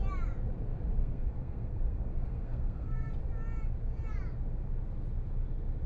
Sioulin Township, Hualien County - Puyuma Express
Puyuma Express, Tze-Chiang Train, Interior of the train, North-Link Line, Binaural recordings, Zoom H4n+ Soundman OKM II